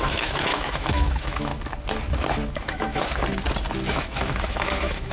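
Brown-paper and plastic mailing package crinkling and crackling as hands handle and pull at it, in irregular sharp crackles.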